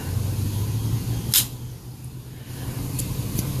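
Vintage Sabre Japan hawkbill pruning knife's blade snapping shut under its backspring: one sharp click about one and a half seconds in. The really good snap closed shows a strong spring with plenty of life left in it.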